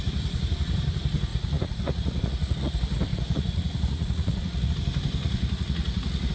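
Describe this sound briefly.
Boeing CH-47 Chinook tandem-rotor helicopter hovering low, its rotor blades beating in a loud, rapid, steady pulse.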